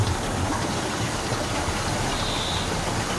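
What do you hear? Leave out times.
Steady rush of flowing stream water.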